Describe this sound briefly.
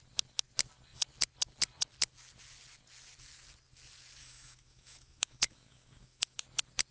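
Computer mouse buttons clicking: dozens of sharp, irregular clicks, many as quick double clicks.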